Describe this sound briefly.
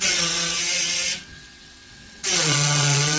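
Ryobi 4V cordless power carving tool with a gouge bit.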